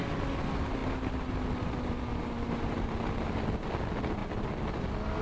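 Suzuki GSX-R sportbike's inline-four engine running at highway cruising speed under steady wind and road rush. The engine note sinks slowly, then a higher note rises near the end.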